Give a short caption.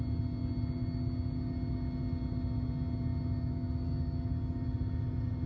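Cabin noise of a Mil Mi-17 helicopter in flight, from its twin turboshaft engines and rotor: a loud, steady drone with a strong constant hum and several steady higher tones above it.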